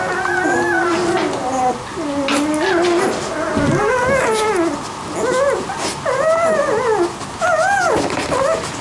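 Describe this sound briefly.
A litter of ten-day-old puppies whimpering and squealing: many short, wavering cries overlapping.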